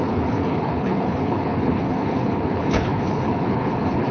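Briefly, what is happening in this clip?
Steady drone inside an Airbus A320neo cabin in flight: engine and rushing-air noise with a faint even tone.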